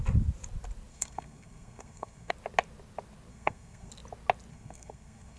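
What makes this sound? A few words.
plastic pots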